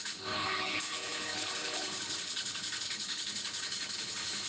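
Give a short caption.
Diesel freight locomotive's multi-chime air horn sounding a series of long and short blasts. Between the blasts, the passing freight cars rumble and clatter along the rails.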